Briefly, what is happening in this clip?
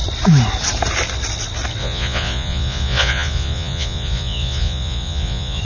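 Steady high chirring of insects in the field, over a low rumble of wind on the microphone.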